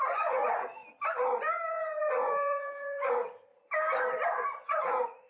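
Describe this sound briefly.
Several penned hunting dogs barking and howling excitedly at a paca just outside their kennels, their calls overlapping almost without a break.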